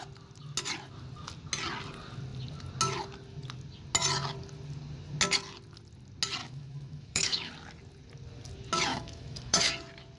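Wooden spoon stirring a thick soya bean and tomato stew in a large aluminium pot, scraping and squelching through the beans in strokes about once a second.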